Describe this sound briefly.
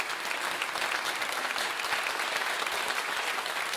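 Audience applauding steadily in a church, a dense wash of many hands clapping with no let-up.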